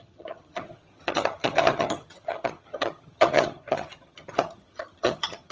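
Irregular knocks and clicks of hard plastic as the Electrolux washing machine's opened top control-panel housing is handled and shifted, a string of sharp taps that is densest through the middle.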